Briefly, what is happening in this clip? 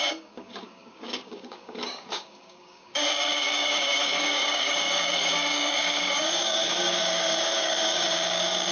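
Homemade fish-shocker's vibrating contact breaker with widia-steel points, buzzing steadily as it chops the 12 V battery current into the coil.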